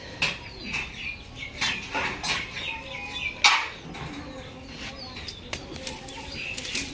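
Small birds chirping and calling in short, repeated bursts, with scattered sharp clicks; the loudest click comes a little before four seconds in.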